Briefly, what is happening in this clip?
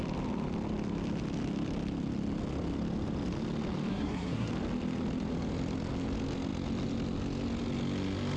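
Briggs & Stratton LO206 single-cylinder four-stroke kart engine running at race pace, heard onboard over a steady rush of wind. Its pitch drops and climbs again several times as the kart slows for turns and accelerates out.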